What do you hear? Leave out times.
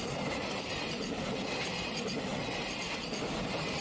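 Container freight train passing close by at speed.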